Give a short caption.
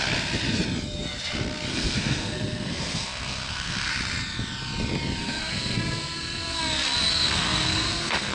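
E7 radio-controlled helicopter flying slow 3D manoeuvres: rotor blade noise and a high motor whine, rising and falling in pitch as it swings about overhead.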